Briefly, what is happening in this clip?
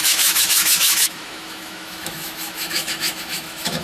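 Sandpaper on a sanding block rubbed rapidly back and forth over a Mauser 98K bayonet's ribbed grip panel held in a vise, in long runs of fast strokes broken by short pauses.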